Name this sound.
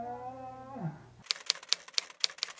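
moaning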